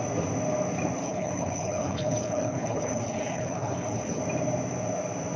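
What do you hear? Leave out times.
Automatic steamed-bun forming machine running: a steady mechanical whir with a constant high whine.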